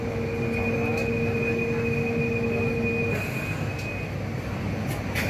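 Hong Kong Light Rail Phase III car running, heard on board: a steady low electrical hum with a high steady whine over the rumble of the car. The hum drops out a little under three and a half seconds in. It returns about two seconds later, along with a slightly higher whine that starts with a click.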